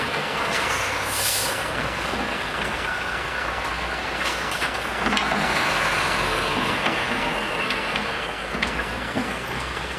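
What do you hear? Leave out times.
Heavy articulated tanker truck's diesel engine pulling away and driving past close by.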